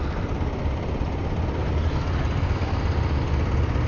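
Motorcycle engines running with a steady low rumble.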